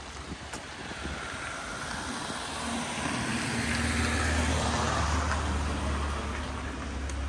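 A car driving past on the street, its engine rumble and tyre noise swelling to a peak about halfway through, then fading.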